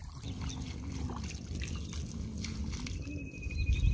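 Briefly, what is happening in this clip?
Water dripping and splashing, with small wet clicks, as a fishing net and the fish in it are handled in shallow water and mud.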